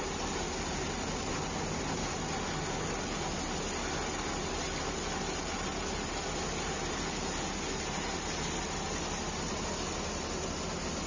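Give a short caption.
Tractor-powered Jangeer thresher running steadily under load, with the drum and fan rumbling and hissing as crop passes through.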